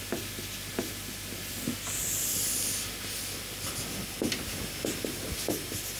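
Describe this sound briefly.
Marker pen drawing on a whiteboard.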